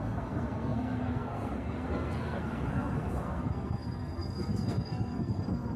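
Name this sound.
vehicle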